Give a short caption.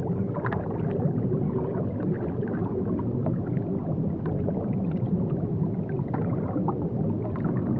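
Aquarium water bubbling and gurgling steadily, with many small irregular bubble pops.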